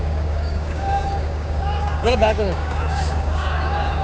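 Cricket stadium ambience: a steady low hum under faint, scattered distant voices from the crowd, with a short burst of voices about two seconds in.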